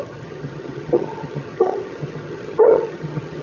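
Dry-erase marker squeaking on a whiteboard as letters are written: a handful of short squeaks, the loudest about two and a half seconds in.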